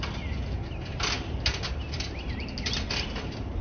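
Irregular metallic clicks, taps and scrapes from hands working the aluminium bottom rail of a greenhouse frame, a handful of sharp knocks spread across a few seconds. Faint bird chirps behind.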